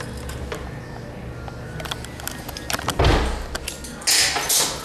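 Footsteps and camera-handling noise while going down a staircase: a faint low hum, then a heavy thump about three seconds in and a short rustling hiss about a second later.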